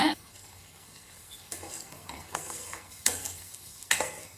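A spoon or ladle stirring a pot of simmering curry gravy, clinking and scraping against the metal pot about six times over a soft background of bubbling.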